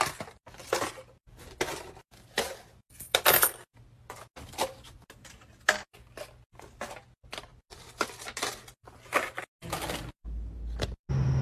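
Paper money and coins dropped one after another into a wooden box, each landing with a short sudden sound, about two a second. Near the end a steady hum takes over.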